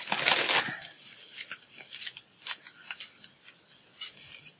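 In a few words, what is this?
packaging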